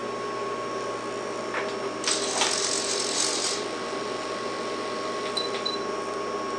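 Retract servo in a Dynam PBY Catalina RC model folding its scale wing-tip float up into the wingtip. A click comes about one and a half seconds in, then a buzzing servo run of about a second and a half that stops sharply. A steady high hum runs underneath, and faint ticks come near the end.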